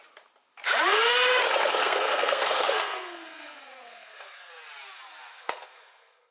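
Full-auto modified Nerf Rayven, converted to 2S LiPo with upgraded motors: about half a second in its flywheel motors spin up with a quick rising whine and it fires a rapid burst for about two seconds, then the flywheels wind down with a long falling whine. Two short clicks follow near the end.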